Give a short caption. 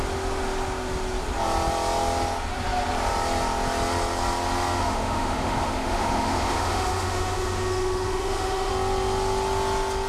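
Stinger Motorsport Mustang race car's engine pulling hard, heard from inside the cockpit. Its note climbs slowly through long runs.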